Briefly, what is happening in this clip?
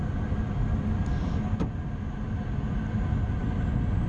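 Engine and propeller of a small single-engine high-wing plane running steadily as it taxis across a grass airfield: a constant drone with a rushing, buffeting noise over it.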